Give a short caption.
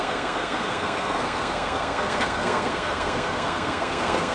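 Cabin noise of a city bus under way on a highway: a steady drone of engine and road noise.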